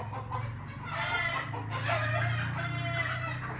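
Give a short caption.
Chickens calling.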